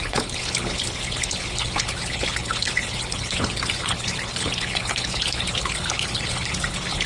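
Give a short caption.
Water trickling and dripping steadily over the rim and down the sides of a stacked-slate urn fountain, with many small splashy ticks and a faint low hum underneath.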